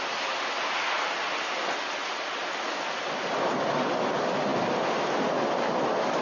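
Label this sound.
rain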